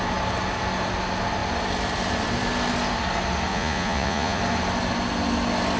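A truck engine idling steadily, a constant low hum over an even noise.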